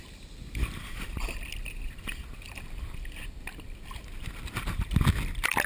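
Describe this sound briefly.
Pool water splashing and sloshing around an inflatable float as a dog goes into the water and swims.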